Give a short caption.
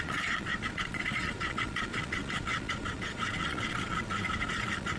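A thin stirrer scraping around in a dab of JB Weld epoxy on a tin can's metal lid as the two-part epoxy is mixed: a rapid, steady scratching.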